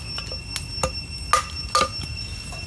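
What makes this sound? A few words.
tool on wood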